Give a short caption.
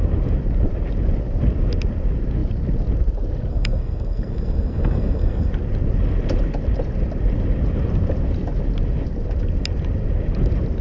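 Steady low rumble of wind buffeting the microphone aboard a small boat, with a few faint knocks scattered through it.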